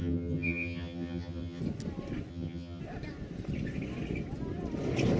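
Open-air football ground sound: distant shouts and calls from players and onlookers over a steady low rumble of wind on the microphone, with one sharp thump a little before the end.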